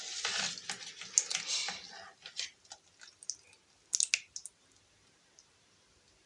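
Metal ladle scooping wet, soaked sardines out of a plastic bowl of water, with soft wet squishing and light clicks of the ladle against the bowl. The sound is busiest over the first two seconds, gives a few last clicks a little past four seconds in, and then dies down to near quiet.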